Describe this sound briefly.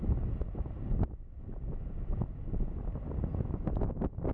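Wind buffeting the microphone of a camera moving along a road, a dense low rumble broken by frequent sharp knocks and rattles.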